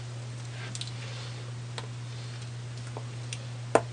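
A pen being handled and set to the writing surface: a few sparse, light clicks and taps, the loudest about four seconds in, over a steady low hum.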